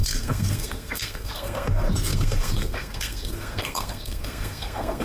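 Close-miked eating sounds: chewing and wet mouth noises from a mouthful of rice and curry, with fingers scraping rice across a steel plate. There are scattered sharp clicks and no steady rhythm.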